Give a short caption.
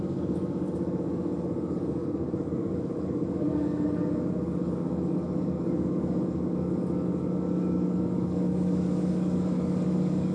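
Interior running sound of a KiHa 40 diesel railcar: the diesel engine's steady note with wheel and rail noise.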